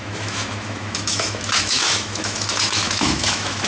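Nylon bags being handled: fabric rustling with several quick clicks and clatters of plastic buckles and zipper pulls, loudest about two seconds in, and a soft thump a little later. A steady low hum runs underneath.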